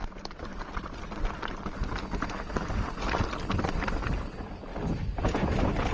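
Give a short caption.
Polygon Siskiu T8 mountain bike rolling over a rocky dirt trail: tyres crunching on stones and gravel, the bike rattling over bumps, with wind buffeting the microphone.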